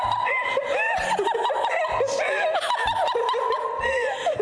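Women laughing: high-pitched snickers and giggles that run on without a break.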